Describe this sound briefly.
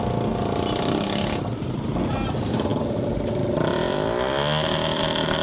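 Several motorcycle engines running and revving hard with loud exhausts.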